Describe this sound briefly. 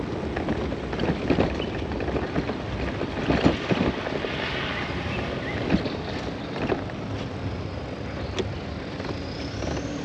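Wind rushing over the microphone of a touring bicycle on the move, with scattered clicks and knocks from the bike on a rough road.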